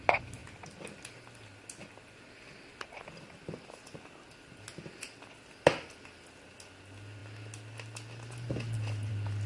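Kitten eating wet food from a china saucer: faint smacking and chewing with scattered small clicks, and two sharper clicks, one about a third of a second in and one near six seconds. A low steady hum comes in during the last few seconds.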